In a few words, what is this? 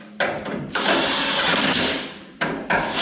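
power drill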